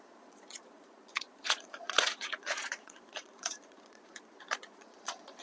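Small clear plastic resealable bag crinkling as it is handled, a string of faint, sharp crackles from about a second in to about five seconds in.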